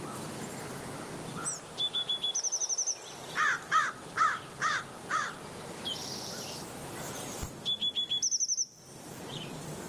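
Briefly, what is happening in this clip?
Wild birds chirping and singing over a steady outdoor hiss.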